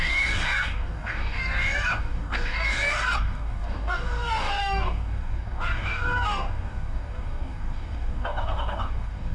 from/behind window, Novigrad, Croatia - early morning preachers
7 September 2012, 06:22